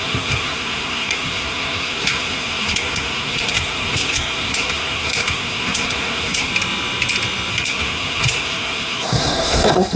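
Scattered light clicks and crackles from a tube of urethane window-weld adhesive being squeezed by hand into a rubber engine mount. Near the end the sound changes abruptly and a couple of sharp knocks follow.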